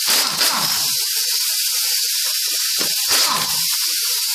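Pneumatic impact wrench with a 21 mm deep impact socket firing in two short bursts on a wheel's lug nut, about half a second in and again about three seconds in, over a steady air hiss.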